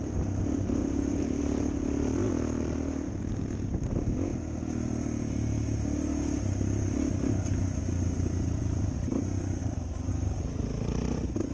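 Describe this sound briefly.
Suzuki DR 400 single-cylinder four-stroke dual-sport motorcycle engine under way, its pitch climbing and dropping again and again as the throttle is opened and closed.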